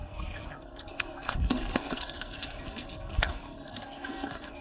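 Water splashing and sloshing in a plastic bucket as hands work a freshly caught grouper in it to bleed it out, with irregular splashes, the biggest about one and a half and three and a half seconds in.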